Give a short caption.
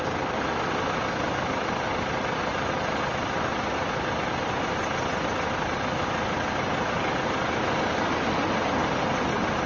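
Steady, even noise of road vehicles idling while they wait at the closed crossing, with no distinct events.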